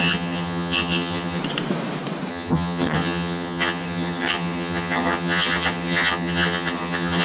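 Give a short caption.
A brick and small stones being set down and shifted on a concrete step: a series of light knocks and gritty scrapes.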